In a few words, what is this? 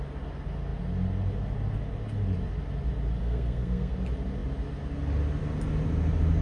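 rumble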